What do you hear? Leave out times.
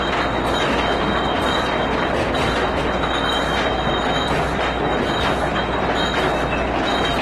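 Wine bottling line running: rotary filler machinery with a steady mechanical hum and a thin high whine, and glass bottles clinking and rattling against each other and the star wheels.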